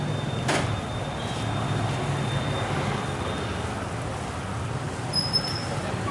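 Steady low hum of an engine and street traffic, with the soft scrape of dosa batter being spread in circles on an iron griddle with a steel bowl. A sharp click comes about half a second in.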